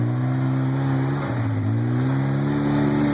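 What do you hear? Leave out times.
Polaris RZR side-by-side's engine pulling along a dirt trail, its revs climbing and holding steady.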